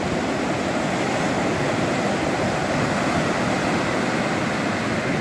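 Sea surf: small waves breaking and washing up a sandy beach, a steady rush of water.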